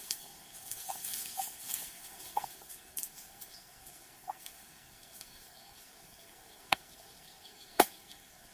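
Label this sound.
footsteps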